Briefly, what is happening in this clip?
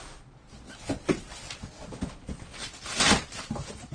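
Cardboard shipping box being handled and its flaps pulled open: irregular rustles, scrapes and knocks of cardboard.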